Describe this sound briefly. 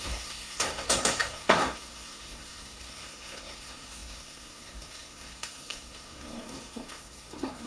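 Fried rice sizzling in a wok while a metal ladle stirs and scrapes it, with frequent sharp clacks of the ladle against the pan.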